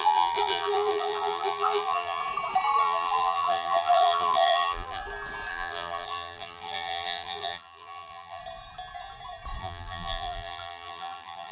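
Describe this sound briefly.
Many goat bells clanking and ringing together as a herd of goats moves through pasture.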